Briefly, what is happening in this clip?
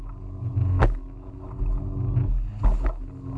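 Small outboard motor running steadily on a micro skiff crossing chop, with wind rumbling on the microphone.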